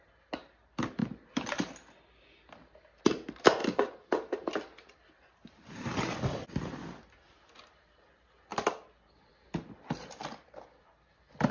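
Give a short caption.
Hard plastic clacks and knocks from a reacher-grabber tool gripping a toy mini trash bin, tipping it over a plastic wastebasket and setting it back on the tile floor, with the bin's lid flapping.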